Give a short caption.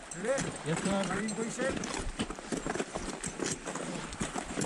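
Ice axes and crampon front points striking a glacier ice wall: irregular sharp knocks and scrapes.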